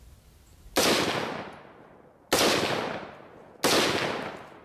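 Three single shots from a Bushmaster XM15-E2S A2-style AR-15 rifle in 5.56 mm, fired semi-automatically about a second and a half apart, each sharp crack trailing off in a short echo.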